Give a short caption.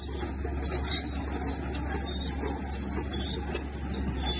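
Diesel engine of heavy earthmoving machinery running steadily, with a constant deep low hum underneath.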